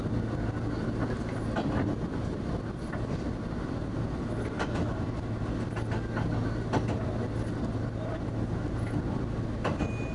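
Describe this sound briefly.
Diesel railcar heard from the driver's cab while under way: a steady low engine drone.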